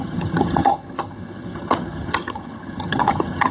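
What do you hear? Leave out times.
A dog chewing and gnawing a bone: irregular crunching and sharp clicks of teeth on the chew, with a couple of short pauses.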